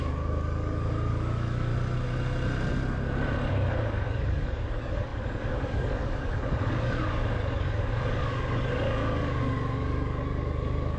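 Motorcycle engine running at a steady riding speed, its pitch easing a little up and down, over a low rumble of wind on the microphone.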